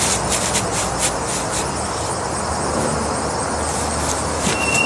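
Outdoor background with faint insect chirping over a steady hiss, including a run of quick high ticks in the first second or so, and a light click with a brief high chirp near the end.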